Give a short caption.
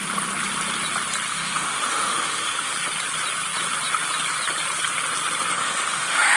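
Steady outdoor background noise: an even hiss with a thin high whine over it and a faint low hum.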